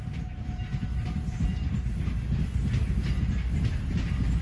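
Strasburg Rail Road No. 89, a 2-6-0 steam locomotive, running past with its train: a steady low rumble with repeated wheel clicks. A faint trace of its whistle fades out in the first couple of seconds.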